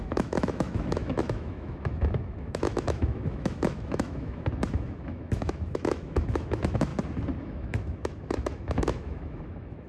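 Fireworks display: aerial shells bursting in quick irregular succession, many sharp bangs, several a second at times, over a continuous low rumble.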